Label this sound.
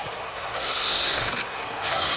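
wood lathe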